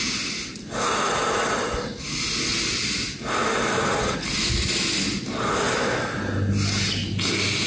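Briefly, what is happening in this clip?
A man breathing deep and forcefully in and out, in a steady rhythm of separate breaths: a pranayama round of deep breathing that leads into a breath hold.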